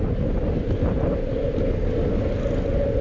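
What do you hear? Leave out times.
Steady wind buffeting the microphone of a camera riding along on a bicycle, a constant low rush with no breaks.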